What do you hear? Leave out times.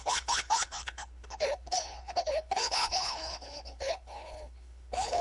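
High-pitched laughter.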